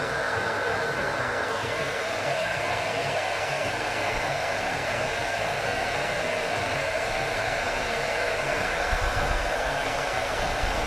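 Philips BHD006 1600-watt hair dryer running steadily, its fan blowing a continuous rush of air. About a second in, the rush turns slightly brighter and hissier.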